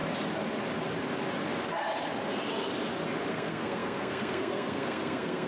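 Steady roar of a busy restaurant kitchen: gas cooking burners and ventilation running, with a few short clatters, the clearest about two seconds in.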